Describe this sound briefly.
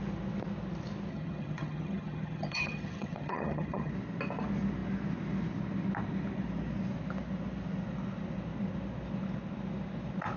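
Silicone spatula scraping wet slate pencil paste around a glass bowl, with scattered sharp clinks and knocks against the glass.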